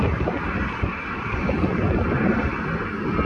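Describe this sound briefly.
Boeing 737 airliner's jet engines at takeoff thrust, a loud steady rumbling noise as it climbs away.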